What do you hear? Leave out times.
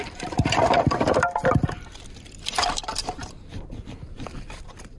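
Split firewood knocking and clattering as the pieces are dropped and laid onto the ash of a stone fire pit.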